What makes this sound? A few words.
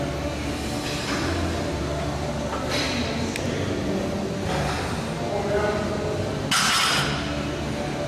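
barbell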